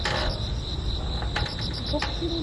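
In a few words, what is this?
insects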